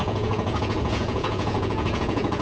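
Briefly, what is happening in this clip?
Big Thunder Mountain Railroad mine-train roller coaster running along its track: a steady, loud rumble and rattle of the train's wheels on the rails.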